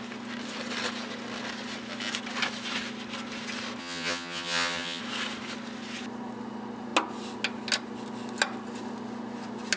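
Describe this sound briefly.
Shop towel rubbing and scraping over the oil pan around the drain plug.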